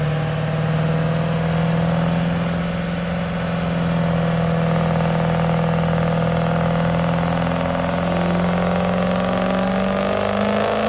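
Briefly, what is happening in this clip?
2006 Ford 6.0 Power Stroke V8 turbodiesel running hard under load on a chassis dyno, its pitch climbing slowly and steadily through a long pull.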